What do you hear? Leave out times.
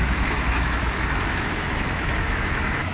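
Trucks and a bus running as they roll off a ferry down its steel ramp. One vehicle's brakes give a long, high squeal that holds steady.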